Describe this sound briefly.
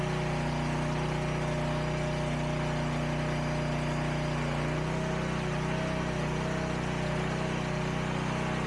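Huayee SHY360 mini skid steer's engine running steadily while its hydraulic loader arms raise a bucket of about 400 pounds of rock bags.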